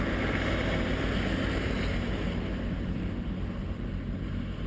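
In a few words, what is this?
engine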